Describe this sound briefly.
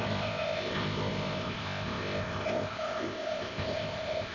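JCB 3CX backhoe loader's diesel engine running while the loader arm and bucket are worked hydraulically.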